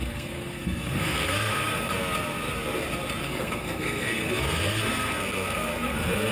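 Several scooter engines idling and being revved, their pitch rising and falling, louder from about a second in.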